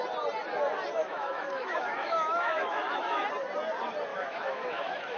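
A large crowd talking over one another: a dense, steady babble of many voices.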